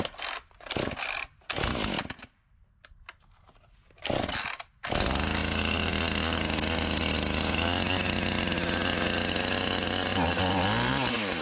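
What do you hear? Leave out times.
Chainsaw in a chainsaw mill: a few short bursts.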